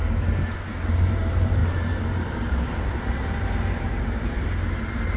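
Steady low rumble of passing road traffic, swelling a little and easing again over a few seconds.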